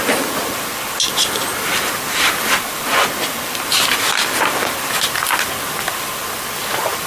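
Light clicks and rustles of small objects being handled, scattered and irregular, with a sharper click a little past four seconds in.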